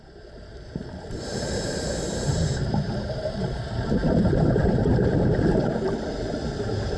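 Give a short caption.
Scuba diver breathing through a regulator underwater.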